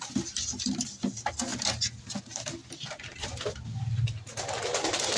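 Domestic pigeons cooing, with scattered sharp taps and knocks. A broad rush of noise swells near the end.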